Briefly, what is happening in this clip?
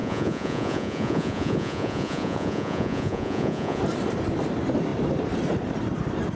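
Heritage passenger carriages rolling past at low speed, a steady rumble of wheels on the rails with clickety-clack over the rail joints.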